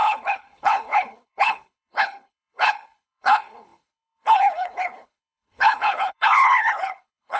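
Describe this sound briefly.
Puppies yapping: many short, high-pitched barks and yelps in quick clusters.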